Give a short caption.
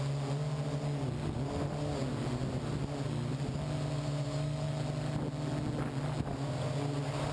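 Parrot AR.Drone quadcopter's four electric motors and propellers, heard from a camera mounted on the drone: a steady buzzing hum whose pitch dips and recovers several times as the motors change speed to steer and hold position.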